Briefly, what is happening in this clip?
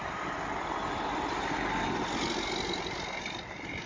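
Freightliner Columbia semi tractor with a 500 hp Detroit Diesel 12.7-litre inline-six driving past.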